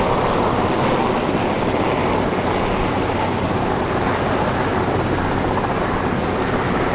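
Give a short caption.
Historic Westland turbine helicopters, a Sea King among them, running close by with a steady, loud whine and rotor thrum.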